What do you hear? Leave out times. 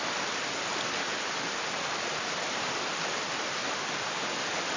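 Lillach creek water rushing steadily over small mossy limestone sinter (tufa) terraces in little cascades.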